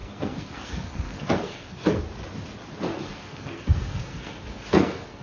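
Kicks landing on padded kick mitts: a string of irregular slaps and thuds, about seven in all, the sharpest about four and a half seconds in, with light footfalls on foam mats.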